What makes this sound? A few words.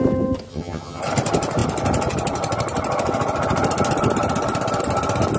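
boat engine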